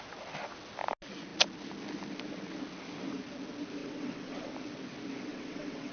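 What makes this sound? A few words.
handling noise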